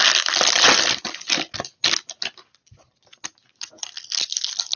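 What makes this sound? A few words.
plastic wrapper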